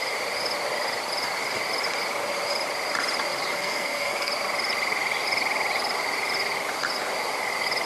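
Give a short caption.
Crickets chirping steadily outdoors at night, in two overlapping pitches.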